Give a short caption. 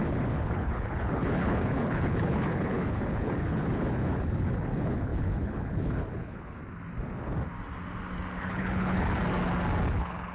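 Loud wind buffeting on the microphone of iVUE 720p Crossfire FPV video glasses worn while cycling, the mic hole covered with foam tape, overloading the recording.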